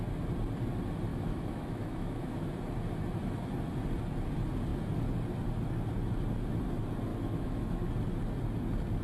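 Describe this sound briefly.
Steady car road and engine noise heard from inside the cabin while driving at speed.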